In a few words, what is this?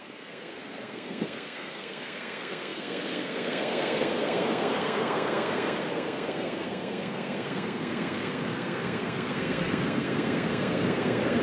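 ocean waves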